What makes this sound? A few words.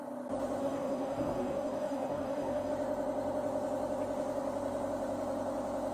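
machine hum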